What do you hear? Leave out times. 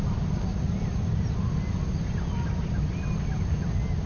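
Steady high-pitched drone of insects over a low outdoor rumble, with faint scattered chirps.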